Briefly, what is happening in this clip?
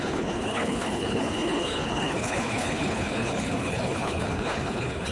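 R160 subway train rounding a tight curve on elevated track, its steel wheels squealing over the rumble of the cars. The squeal is a high, steady tone that jumps between two pitches several times.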